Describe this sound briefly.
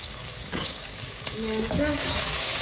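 Sliced onions and garlic sizzling in hot oil in a pot, stirred with a spatula that knocks against the pot a few times.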